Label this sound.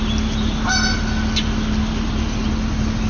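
goose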